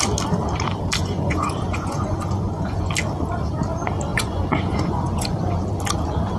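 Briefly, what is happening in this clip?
Close-miked chewing of rice and fish curry eaten by hand: wet mouth noises with many sharp lip smacks and clicks throughout.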